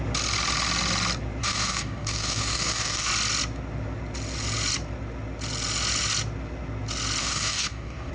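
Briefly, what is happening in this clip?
Wood lathe running with a steady motor hum while a bowl gouge cuts a spinning pecan bowl.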